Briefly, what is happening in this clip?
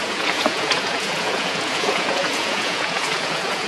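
Steady outdoor noise, a hiss with many scattered small crackles and ticks.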